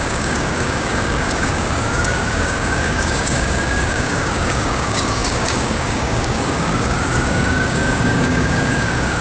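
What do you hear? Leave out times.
Light rain falling with a steady soft hiss and a few light drop ticks.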